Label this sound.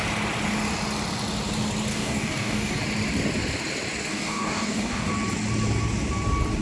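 garbage truck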